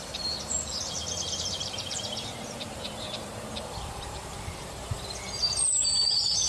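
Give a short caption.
Nature recording of songbirds singing, with high chirps and fast trills in repeated phrases.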